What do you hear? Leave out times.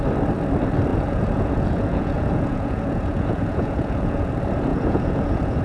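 Steady rushing wind and road noise from a bicycle-mounted camera riding along at speed, with no distinct events.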